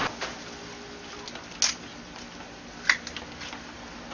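Hands handling a live land crab over a plastic bin as its back shell is pried off: two short, sharp clicks, about two and three seconds in, over a quiet background.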